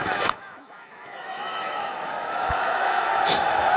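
A cricket bat strikes the ball once with a sharp crack, then stadium crowd noise swells as the edged shot runs away toward the boundary.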